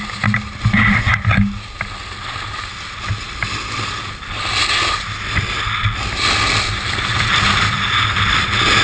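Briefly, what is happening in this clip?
Edges hissing and scraping over packed snow during a downhill run, with wind rushing over the camera's microphone. A few louder scrapes stand out.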